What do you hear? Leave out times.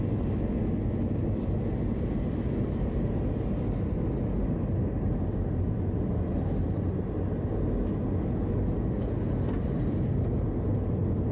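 Steady low road and engine noise inside the cabin of a car driving at speed on the highway.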